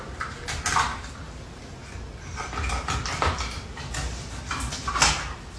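A few faint, brief scrapes of a kitchen knife cutting the fillet away from a sea bass along its backbone.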